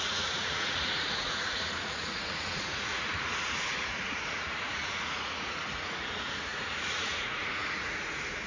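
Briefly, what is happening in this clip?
Steam hissing from LMS Stanier 8F 2-8-0 No. 48151 as it pulls its train away: a loud, steady rush of steam.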